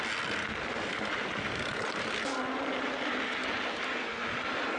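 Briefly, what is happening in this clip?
Mountain bike rolling along a dirt singletrack: a steady rushing noise of the tyres on the trail, with a few light clicks from the bike scattered through it.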